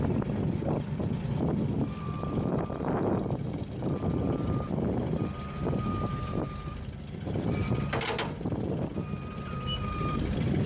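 Chevrolet C70 bucket truck's eight-cylinder gas engine running steadily while the hydraulic boom is worked, with irregular knocks. A high-pitched tone sounds several times in short stretches of about half a second to a second, and a short hiss comes about eight seconds in.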